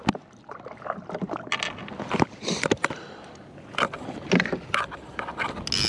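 Irregular knocks and clicks of someone moving about and handling gear aboard a fishing boat. There are two short rustling rushes, one about three seconds in and one near the end.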